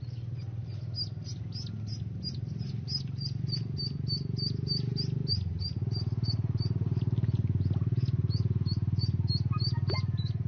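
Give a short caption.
A live duckling hung on a fishing line as bait, peeping over and over in short high calls.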